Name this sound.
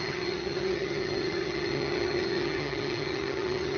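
power tool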